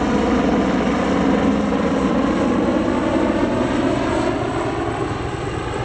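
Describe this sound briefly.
Airbus H175 twin-turboshaft helicopter flying past low on its landing approach.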